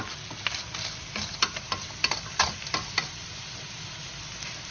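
Crab pieces, sausage and garlic sizzling in a hot stainless-steel wok while being stirred with a wooden spoon. Knocks and scrapes of the stirring run for about three seconds, then a steady sizzle is left on its own.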